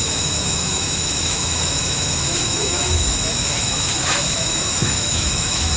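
Night chorus of crickets trilling steadily at several high pitches, with a few faint clicks in the middle.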